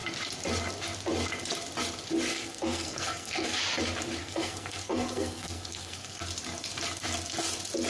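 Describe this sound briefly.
Chopped cashews and almonds being stirred with a wooden spatula in a nonstick frying pan while they roast in a little ghee.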